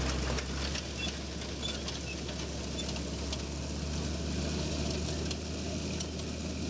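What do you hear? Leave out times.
Tractor engine running steadily while it pulls a row-crop corn planter.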